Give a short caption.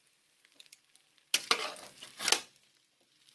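A metal ladle stirring and scraping cooked biryani rice in a large aluminium pot.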